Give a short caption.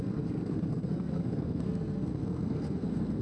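Steady, loud jet engine noise of an L-1011 TriStar's Rolls-Royce RB211 turbofans, heard from inside the cabin as the airliner moves along the ground.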